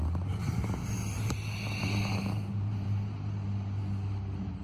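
A steady low droning hum, with the rustling and handling noise of a camera carried quickly through forest undergrowth. The rustling stops about two and a half seconds in, and the hum fades near the end.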